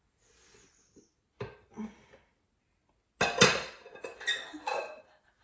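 Cooking pan and plate clattering and clinking as a freshly cooked cake is turned out of the pan onto a plate: a few light knocks, then a louder run of clatter about three and a half seconds in.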